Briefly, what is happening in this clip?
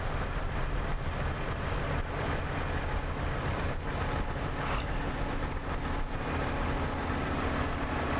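Large diesel tractors driving slowly past one after another, a steady heavy engine drone.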